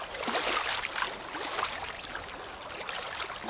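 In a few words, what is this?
waves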